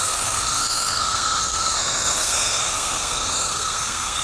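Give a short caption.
Pressure washer foam cannon spraying foam onto a car.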